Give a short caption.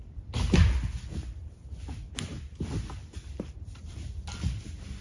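Footsteps crunching and shuffling through dry leaf litter and brush, with irregular thuds and rustles.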